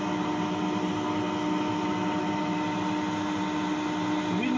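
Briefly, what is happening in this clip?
Steady machinery hum with a constant low tone inside a small submersible's cabin: the sub's onboard machinery running.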